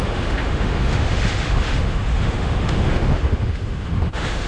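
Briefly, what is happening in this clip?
Wind rumbling on the microphone aboard a small open fishing boat, with a few scattered knocks as a pot rope is hauled in by hand and a lobster pot comes over the side.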